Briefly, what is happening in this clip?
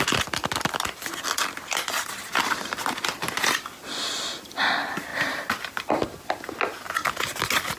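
Fingernails tapping and scratching fast on a small cardboard soap box.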